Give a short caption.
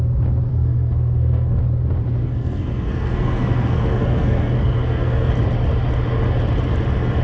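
Tug's Caterpillar marine diesel main engine running steadily under way, a deep, even drone.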